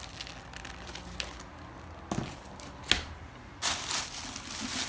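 A few light knocks, then a thin plastic shopping bag rustling and crinkling as a hand rummages through it, starting about two-thirds of the way in.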